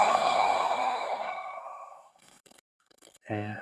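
A man's long, deep exhale, breathed out audibly and fading away over about two seconds, releasing a deep breath at the end of a qigong breathing exercise. A brief low voiced sound follows near the end.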